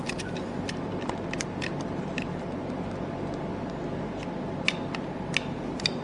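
Small sharp clicks and scrapes of a knife blade prying the contact chip off a plastic HP ink cartridge, many in quick succession at first, then a few single clicks near the end, over a steady low background hum.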